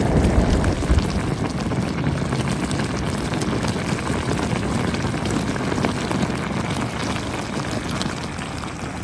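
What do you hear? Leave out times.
A pot of rica-rica stew bubbling at a boil while the meat braises: a steady hiss with many small pops.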